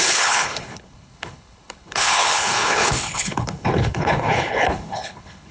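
Cardboard knife box being opened and handled: the lid and sleeve rubbing and sliding against the box in two long stretches, with scattered light taps and clicks of the packaging.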